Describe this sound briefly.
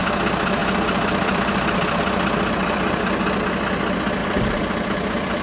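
Diesel engine of an emergency vehicle idling close by, a steady even run.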